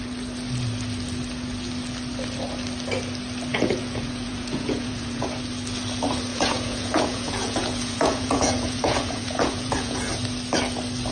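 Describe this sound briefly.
Onions, peas and diced carrots sizzling in hot oil in a pan while a steel spoon stirs them, scraping and clicking against the pan.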